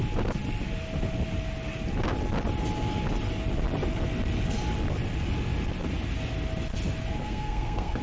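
Level-crossing warning alarm alternating between a higher and a lower tone, about a second each, over heavy wind and rain noise on the microphone. A CC 201 diesel locomotive rolls past with a few sharp clacks from its wheels.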